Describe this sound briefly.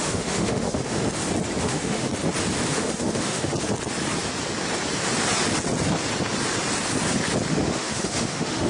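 Steady rush of wind on the microphone of a camera carried by a skier running down a groomed piste, mixed with the hiss and scrape of skis on packed snow, swelling and easing through the turns.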